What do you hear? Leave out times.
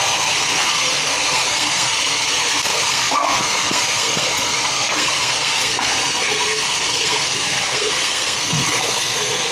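Fry jack dough frying in hot oil in a skillet: a steady, quiet sizzle, with a few brief clinks and knocks of metal tongs against the pan.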